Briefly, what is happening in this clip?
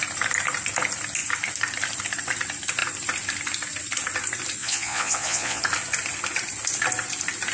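Egg-dipped chicken and potato cutlets sizzling in hot oil in a frying pan, a continuous crackle with many sharp pops as more cutlets are laid in.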